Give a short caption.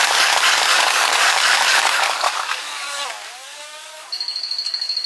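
Sped-up sound of a train passing.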